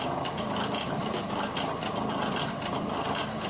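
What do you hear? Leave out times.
Old Karger metal lathe running under its electric motor, the drive belt turning the stepped cone pulley. It makes a steady mechanical whir with a thin high whine and a rapid run of light clicks. A hand presses down on the running belt to damp the vibration behind the spindle chatter.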